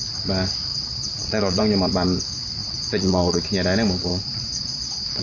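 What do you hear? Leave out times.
Steady high-pitched insect chorus, typical of crickets, droning without a break, with a man's voice talking in short bursts over it.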